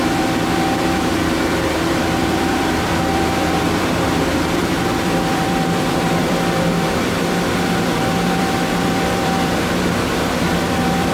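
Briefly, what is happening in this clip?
Makino A51NX CNC horizontal machining center running: a loud, steady mechanical hum over a constant hiss.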